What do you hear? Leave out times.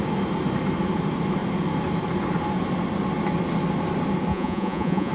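Steady in-flight cabin noise of a Boeing 777-300ER as heard in its lavatory: a constant low roar of jet engines and rushing air.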